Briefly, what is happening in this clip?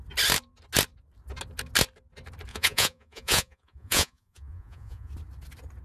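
Car wheel lug nuts being worked with a cordless impact wrench.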